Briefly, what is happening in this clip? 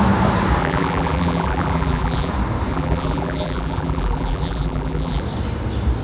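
Outdoor background noise.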